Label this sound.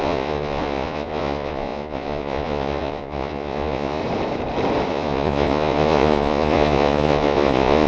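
wind noise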